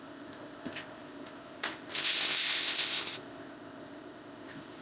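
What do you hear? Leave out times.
Green coffee beans rattling as they are poured into a ROEST sample roaster, in two spells, the first the louder, over a steady low hum.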